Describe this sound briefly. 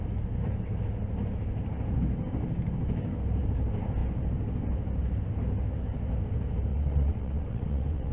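Interior running noise of a limited express electric multiple unit travelling at speed: a steady low rumble of wheels and running gear on the rails.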